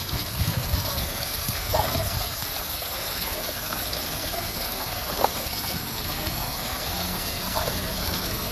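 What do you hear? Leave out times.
Water running and trickling steadily in a stone garden fountain, an even splashing hiss.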